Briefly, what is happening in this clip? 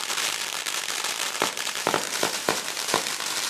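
Xplode Hot Spot firework battery with spark-fountain effects burning.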